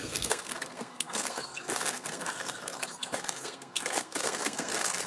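Plastic bag of frozen berries crinkling and rustling as it is handled and tipped, with a dense run of small irregular crackles and clicks throughout.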